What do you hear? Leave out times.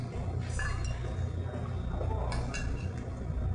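Metal spoon clinking against a stainless steel rice bowl and an earthenware soup pot as rice is tipped into pork-and-rice soup and stirred through the broth. There are a handful of separate clinks over a steady low hum.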